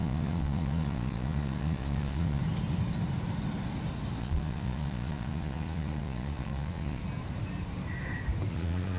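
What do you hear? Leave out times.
Large motorhomes driving slowly past.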